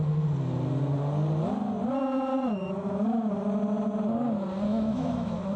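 Onboard sound of a 5-inch FPV quadcopter: its Cobra 2206 2100kv motors on 5x4.5 props whining. The whine stays low for about two seconds, then rises sharply and swings up and down as the throttle changes.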